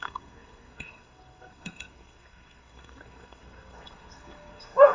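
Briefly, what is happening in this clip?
A metal fork clinking and scraping lightly against a plate of spaghetti a few times.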